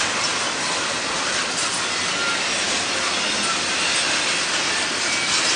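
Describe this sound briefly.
Double-stack intermodal freight train's well cars rolling past at steady speed: continuous rumble and hiss of steel wheels on rail, with scattered clicks and faint high wheel squeals.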